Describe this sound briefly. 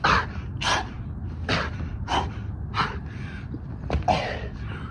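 Heavy breathing of a man out of breath from burpees.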